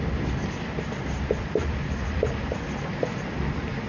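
Marker pen writing on a whiteboard: a run of light, irregular taps and soft scratches from the tip as words are written.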